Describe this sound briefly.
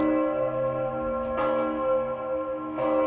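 Augustin, the great bronze church bell of the White Tower in Hradec Králové and the third-largest bell in the Czech Republic, ringing in full swing.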